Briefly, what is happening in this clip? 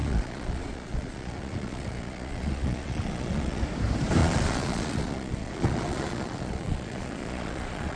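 Ocean surf washing over shoreline rocks, mixed with wind on the microphone.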